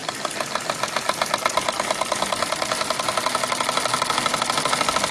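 Old model stationary steam engine starting up and running with a fast, even beat of strokes that speeds up and gets louder as it takes off under steam.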